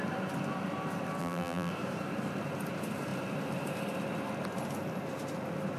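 Steady running noise heard inside a Tohoku Shinkansen passenger car as the train moves: an even low rumble with a faint steady hum.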